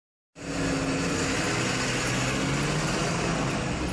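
A motor vehicle engine running close by, a loud steady noise with a low hum, starting about half a second in.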